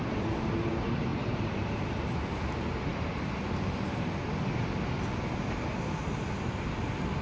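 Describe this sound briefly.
Steady city traffic noise: a constant low rumble of vehicles on the surrounding roads.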